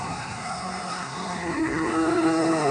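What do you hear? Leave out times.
Motor and propeller of a layered-foam RC model aircraft buzzing in flight.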